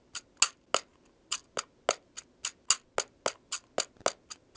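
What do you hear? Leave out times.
Jacarandaz pocket cajón (cajón de bolso), a small handheld hardwood box drum, struck with the fingers in a samba rhythm.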